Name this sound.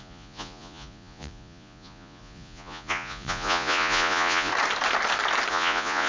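applause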